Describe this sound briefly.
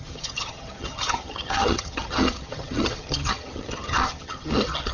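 Chunks of frozen ice bitten and crunched in the mouth, a run of sharp crackling snaps with a few louder cracks.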